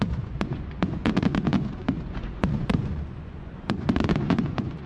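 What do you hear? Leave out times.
Fireworks display going off continuously.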